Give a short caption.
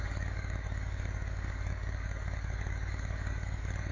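Triumph Bonneville T120's parallel-twin engine running steadily while the bike is ridden along a country lane, heard from the rider's seat.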